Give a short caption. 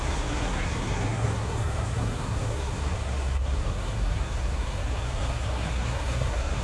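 Vintage tractor engines running at low speed as the tractors pass one after another through a shallow ford, with water rushing and splashing around the wheels.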